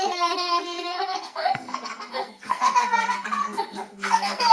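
A baby laughing in several bursts of rapid, pulsing giggles while being kissed and nuzzled.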